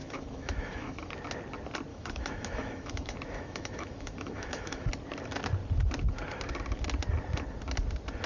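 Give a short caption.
Mountain bike rolling along a dirt trail: tyres crunching over dirt and small stones, with frequent sharp clicks and rattles from the bike over the bumps.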